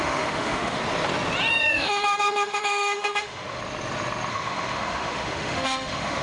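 Truck horn sounding one blast of just over a second, its pitch sliding up as it starts and then holding steady, with a short second toot near the end. Underneath it, trucks are running as they pull away.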